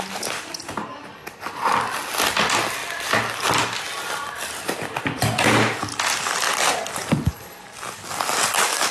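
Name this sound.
plastic wrapping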